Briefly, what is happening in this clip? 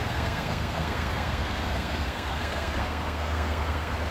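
Shallow brook running over a stony bed, a steady rush of water, with a steady low rumble underneath.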